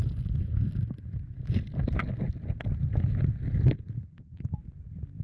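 Muffled underwater noise from a submerged camera: a heavy, low rumble of water moving around the housing, with scattered clicks and knocks throughout that ease off briefly about four seconds in.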